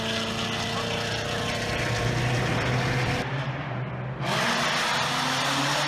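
Car engines and exhausts running at highway speed, heard from inside a car in the convoy. The sound changes abruptly about halfway through, and an engine then climbs in pitch as it accelerates.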